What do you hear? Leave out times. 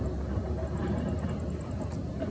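A steady low rumble with faint voices.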